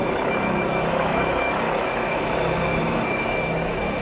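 Helicopter flying overhead: a steady rotor and engine noise with a thin, steady high whine over it.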